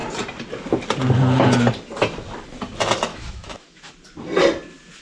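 Clinks and knocks of steel dinner plates and bowls being handled and set down on a table during a meal.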